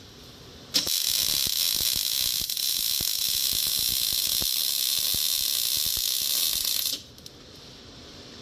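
Wire-feed welder arc crackling and hissing as it lays one continuous bead on steel pipe for about six seconds, starting about a second in and cutting off abruptly. A brief spurt of arc comes just after the start.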